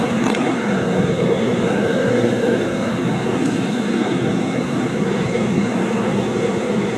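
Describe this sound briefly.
Steady electrical hum.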